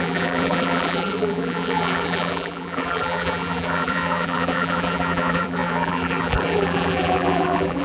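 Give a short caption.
LS1 V8-powered Holden VN Commodore skidding and spinning donuts, its engine revving up and down hard and its rear tyres squealing continuously.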